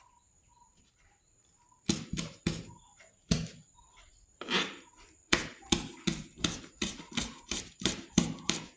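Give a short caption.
Kitchen knife chopping chilies on a plastic cutting board.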